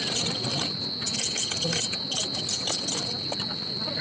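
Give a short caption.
Bamboo cane being split and shaved into thin strips: irregular cracks, clicks and scraping, in clusters with pauses between. Under it a steady high-pitched insect buzz.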